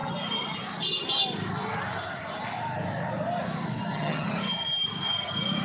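Busy street crowd: many people talking at once, with a low hum of traffic underneath. A high steady tone sounds briefly near the start and again for about a second near the end.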